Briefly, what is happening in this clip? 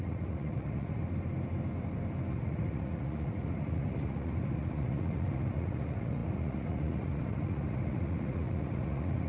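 John Deere tractor's diesel engine running steadily, heard as an even drone from inside the closed cab while working the field.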